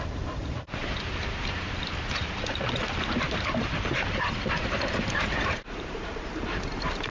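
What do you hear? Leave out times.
Dogs panting.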